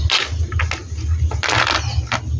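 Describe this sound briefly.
Small birds chirping in quick, repeated twittering calls, over a steady low rumble.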